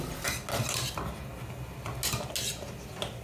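Wire whisk clinking and scraping against the sides of a stainless steel pot while whisking a cream. The clinks come in an irregular series, a cluster about half a second in and several more in the second half.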